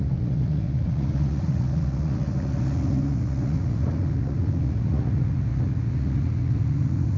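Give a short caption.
Motorboat engine running steadily at planing speed, a constant low drone over rushing water and wind noise.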